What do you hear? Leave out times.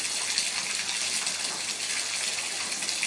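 Bath tap running steadily, filling a bathtub: the stream pours into a thick mound of bubble-bath foam.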